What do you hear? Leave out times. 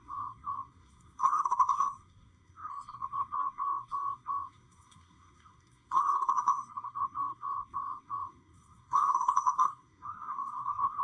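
Zebra dove (perkutut) cooing.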